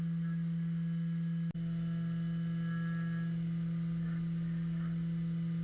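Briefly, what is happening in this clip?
CNC vertical machining centre milling an engine adapter plate under flood coolant: a steady, loud low hum with overtones from the running spindle and cut.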